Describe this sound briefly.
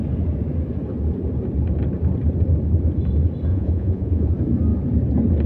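Steady, loud low rumble of a vehicle driving along a road, with engine, road and wind noise blended together.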